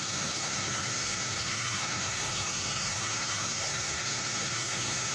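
Koi churning the pond surface as they feed, a steady wash of splashing water, with a thin steady hum underneath.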